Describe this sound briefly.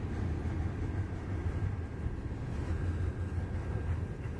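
Mixed freight train cars, covered hoppers and loaded flatcars, rolling steadily past on steel wheels over the rails: a continuous, mostly low-pitched rolling noise.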